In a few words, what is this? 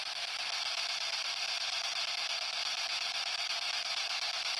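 static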